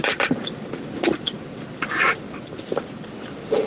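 A person chewing candy with her mouth closed: faint, scattered wet clicks and small crunches, with a brief soft noise about two seconds in.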